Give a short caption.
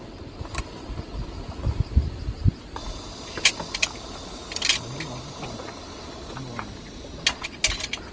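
Handling sounds of a drip-coffee bag and a stainless-steel kettle.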